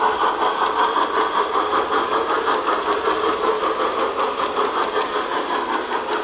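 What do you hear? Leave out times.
LGB G-scale model train, an 0-8-0 Rügen steam locomotive with passenger cars, running along the track with a rapid, even rattle of wheels and motor.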